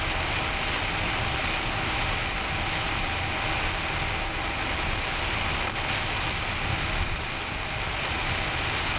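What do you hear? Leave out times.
Steady engine and wet-road tyre noise heard inside a vehicle driving through a heavy rainstorm: a low rumble under an even hiss, unchanging throughout.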